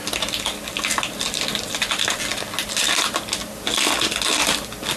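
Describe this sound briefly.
Foil trading-card pack wrapper crinkling and tearing as it is ripped open by hand, in a run of irregular crinkles.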